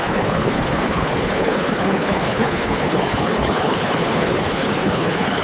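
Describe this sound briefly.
Steady rush of a rocky river flowing over rapids: an even noise that does not change.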